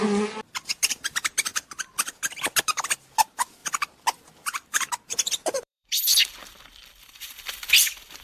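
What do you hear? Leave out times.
A run of different animal sounds, one after another. First a loud rushing noise fades away.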